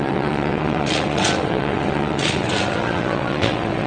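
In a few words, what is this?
spray bottle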